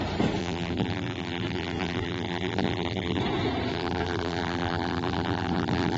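Tractor engine running steadily while its front loader drives the bucket into a manure pile, with a few light knocks.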